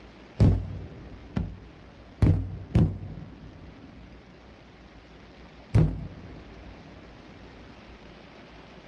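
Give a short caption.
Aerial firework shells bursting.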